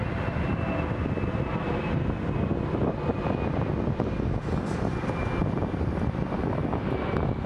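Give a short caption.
Wind buffeting the microphone over a steady rumble of traffic and an approaching UP Express diesel multiple-unit train.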